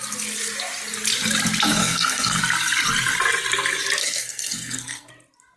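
Running water that starts suddenly and stops about five seconds later.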